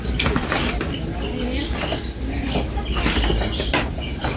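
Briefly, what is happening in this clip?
Fish being sorted by hand into plastic baskets: a string of slaps, knocks and rattles of fish and plastic crates on wooden boards.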